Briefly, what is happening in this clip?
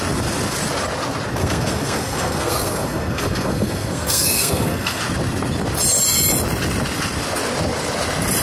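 CSX intermodal freight train passing close by: a steady rumble and clatter of double-stack container cars and trailer flatcars rolling over the rails.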